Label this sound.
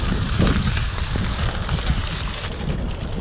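wind noise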